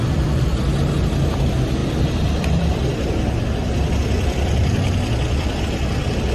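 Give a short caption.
Busy city street ambience.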